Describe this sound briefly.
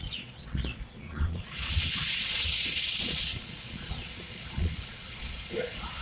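Compressed air hissing out of an Indian Railways coach's air brake system.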